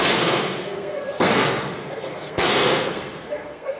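Three loud, sharp slaps a little over a second apart, each followed by a long echo through the large gym hall.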